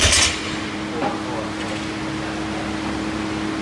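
Loaded barbell with bumper plates bouncing and rattling to rest on a concrete floor after being dropped, dying away within about half a second. Then a steady low hum.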